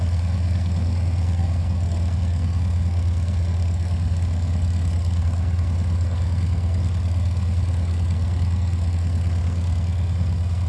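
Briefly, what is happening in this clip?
Yak-52's nine-cylinder M-14P radial engine idling steadily on the ground after start.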